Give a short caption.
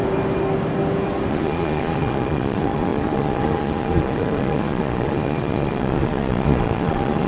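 Jet engines of a Boeing 737 on the runway running steadily.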